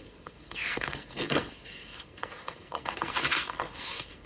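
Picture-book pages being turned and handled: faint paper rustling and crinkling with small clicks, loudest about one and a half seconds in and again about three and a half seconds in.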